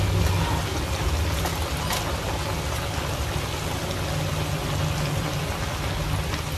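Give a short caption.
Coconut milk pouring from a carton onto squash, string beans and pork in a stainless steel pan, a steady liquid pour over a low hum.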